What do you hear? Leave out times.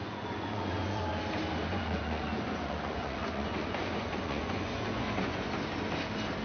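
Diesel freight locomotives approaching a grade crossing.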